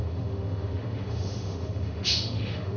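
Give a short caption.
Sugar poured from a plastic jar into its lid, making brief dry hissing sounds.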